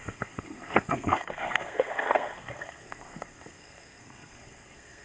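Clicks and knocks of rod, reel and boat, with a brief rushing noise about two seconds in, as a hooked black bass is played close to the boat. It goes quieter after about three seconds.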